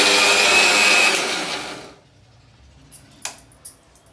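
Electric mixer grinder running at full speed, grinding roasted onion, dry coconut, garlic and coriander into a masala paste, then switched off and winding down about two seconds in. Two light clicks follow near the end.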